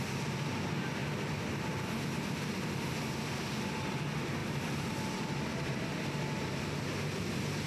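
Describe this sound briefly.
Wheat starch processing machinery running: a loud, even, continuous mechanical noise with a faint steady whine.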